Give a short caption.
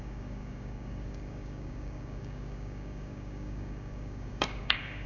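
Snooker shot.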